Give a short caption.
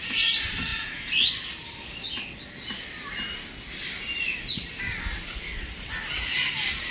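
Many birds chirping together, their short rising calls overlapping in a busy chorus.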